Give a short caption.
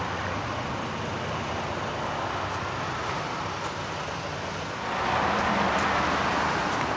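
Road traffic from a nearby highway.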